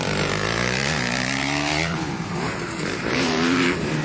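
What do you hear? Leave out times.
Motocross dirt bikes revving hard as they ride past on the track, several engines overlapping.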